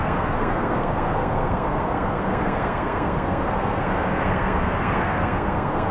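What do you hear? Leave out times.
Steady hum of distant town traffic, an even wash of sound with no single event standing out.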